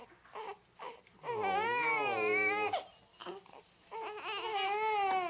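Four-week-old baby crying: a few short whimpers, then two long wavering wails of about a second and a half each.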